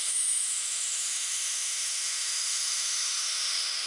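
Pressurised gas hissing out of a pressure fermenter through its pulled pressure relief valve (PRV), venting the vessel; the valve works as it should. It starts suddenly and holds a steady hiss with a faint whistle that slowly falls in pitch.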